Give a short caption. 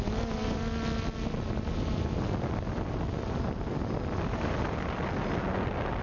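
Drone's electric motors and propellers buzzing steadily, heard through the camera carried on the drone itself.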